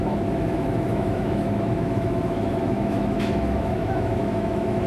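MTR M-Train heard from inside the car while running: a steady rumble of wheels on the rails with a constant electric motor whine over it.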